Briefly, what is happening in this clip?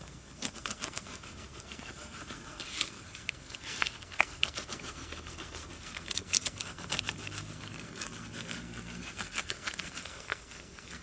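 Blade cutting into the rind and flesh of a whole jackfruit: scattered small crunches and clicks.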